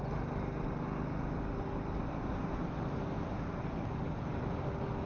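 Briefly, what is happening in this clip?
Motorcycle engine running at a steady cruising speed, heard from the rider's seat with heavy wind and road rush on the microphone.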